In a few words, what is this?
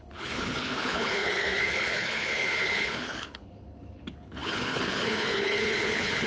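drill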